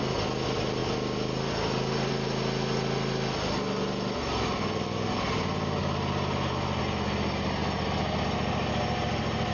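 Kohler Courage two-cylinder engine on a lawn tractor starting at once on full choke and running steadily, a sign that the hard start has been cured now that the choke cable is adjusted to close the choke fully. The engine note shifts about four and a half seconds in as the throttle/choke lever is moved.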